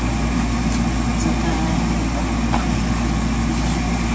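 Steady low mechanical hum of room background noise, even throughout with no distinct handling sounds.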